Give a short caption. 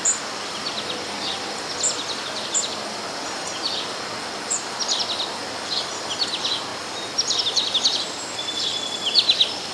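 Wild birds chirping.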